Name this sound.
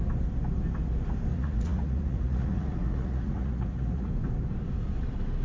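truck engine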